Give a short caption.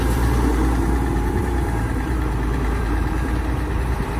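Doosan wheeled excavator's diesel engine running steadily as the machine drives and pushes dirt with its front blade.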